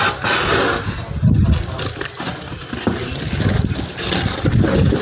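Wet cement mortar sloshing and sliding out of a tipped wheelbarrow onto the floor: a wet gushing wash at first, then dull low bumps and rumbles as the load slumps out.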